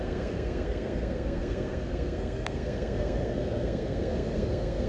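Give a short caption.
Train passing, a steady deep rumble.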